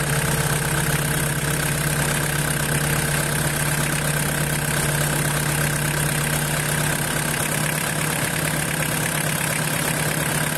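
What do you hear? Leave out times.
An engine idling steadily with a constant hiss of running water, while water flushes through the cooling system from the radiator and out of the engine-block drain. It holds the same even drone throughout.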